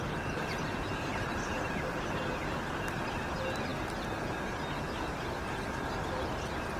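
Outdoor ambience: a steady low rumble with faint short bird calls scattered through it.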